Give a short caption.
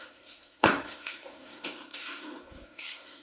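Scattered clicks and knocks on a tiled floor as a leashed dog moves about.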